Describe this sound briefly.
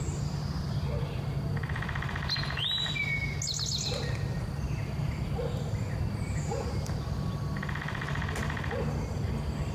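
Wild songbirds singing faintly.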